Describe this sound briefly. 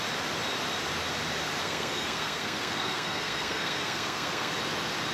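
Loud, steady din of a can conveyor line: aluminium beverage cans rattling against each other and the metal guides, over machinery noise, with a thin high whine throughout.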